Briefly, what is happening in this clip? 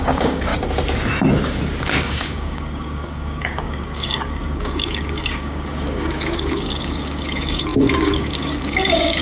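Water dripping, with a few separate sharp knocks over a steady low hum.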